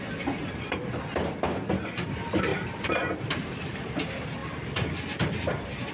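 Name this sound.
knocking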